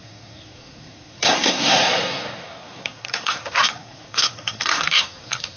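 A single shot from a Vetterli 1870/87/15 rifle converted to 6.5mm Carcano, firing a reduced cast-bullet load, about one and a half seconds in, with a short echoing tail. Then the rough, loose-fitting bolt is worked open with a string of metallic clicks and clacks.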